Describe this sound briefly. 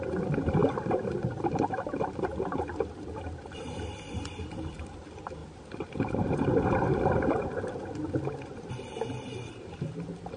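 Scuba diver breathing through a regulator underwater: a short hissing inhale.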